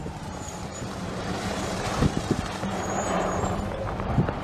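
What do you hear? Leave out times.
McNeilus front-load garbage truck running, its diesel engine revving as the hydraulic arms lift a steel dumpster over the cab, with scattered clanks of the container.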